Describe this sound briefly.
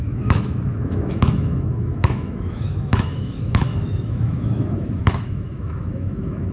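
A basketball bouncing on a concrete court as it is dribbled.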